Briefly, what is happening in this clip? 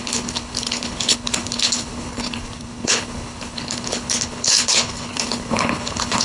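Plastic wrapping and tape on a sealed pack of cards crinkling and tearing as it is peeled off by hand.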